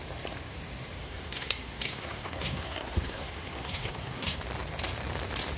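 Strong wind gusting, with a low rumble of wind on the microphone and scattered light ticks and crackles throughout.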